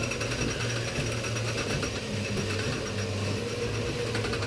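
PAX-built family roller coaster train running on its steel track through a covered section, making a steady mechanical rattle over a constant low hum.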